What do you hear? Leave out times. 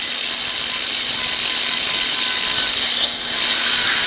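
High-speed otologic surgical drill with a cutting burr, whining steadily as it grinds through temporal bone around the posterior semicircular canal, over a steady suction hiss. It grows slowly louder.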